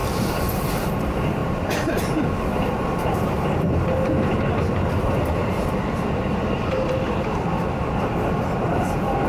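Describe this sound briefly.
Keihan electric train running, heard from inside the passenger car: a steady running noise.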